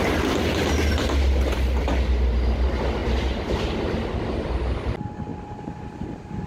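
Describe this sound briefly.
EXO commuter train of bilevel passenger coaches rolling past at close range, its wheels clattering over the rail joints.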